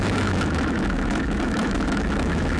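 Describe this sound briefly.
Quad bike engine running while being ridden at a steady pace.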